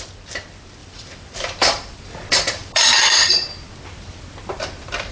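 Plastic spatula scraping and knocking in a foil-lined NuWave Oven pan as a slice of meatloaf is cut and lifted out: a series of light clicks and taps, with a longer, louder crinkling scrape about two and a half seconds in.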